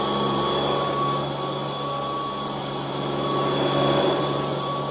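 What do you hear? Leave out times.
Vintage Royal 608 commercial upright vacuum cleaner's 4.5-amp motor running on shag carpet.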